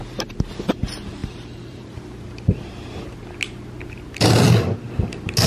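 HexBug Fire Ant robot toy driven by remote, scuttling across a tabletop in two short loud bursts of about half a second each near the end, its small motor whirring and plastic legs clattering. A few faint clicks come before.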